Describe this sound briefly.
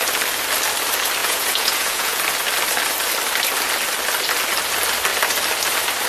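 Rain falling: a steady hiss of rainfall with scattered drop ticks.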